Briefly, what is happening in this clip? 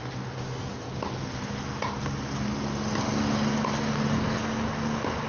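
Tennis balls struck with racket strings in a quick net volley exchange.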